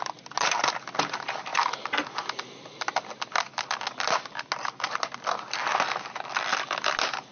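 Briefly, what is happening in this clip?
Toy packaging being handled and pulled apart: irregular crinkling, tearing and sharp clicks and snaps as a Trackmaster toy engine is freed from its box.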